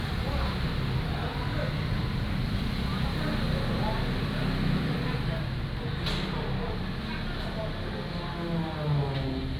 騰風宮, Hsiao Liouciou Island - in the temple
in the temple, Traffic Sound
白沙尾渡船碼頭[民營], 1 November